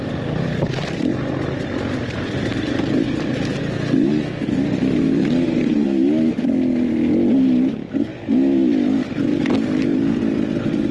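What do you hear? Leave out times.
Beta 300 X-Trainer two-stroke dirt bike engine being ridden off-road, its pitch rising and falling again and again as the throttle is opened and rolled off.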